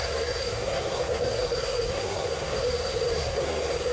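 Cessna 152's Lycoming O-235 four-cylinder engine and propeller droning steadily in cruise, heard from inside the cabin, with a thin high beep repeating about every second and a half.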